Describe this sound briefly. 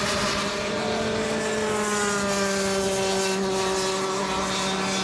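Several two-stroke racing kart engines running at high revs, their overlapping pitches rising and falling as the karts accelerate and pass.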